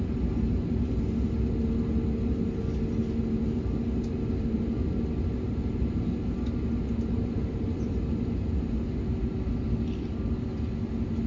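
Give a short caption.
Steady cabin drone of an Airbus A321neo taxiing on the ground: a low rumble with a steady hum.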